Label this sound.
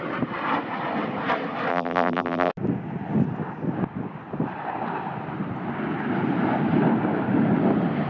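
fighter jet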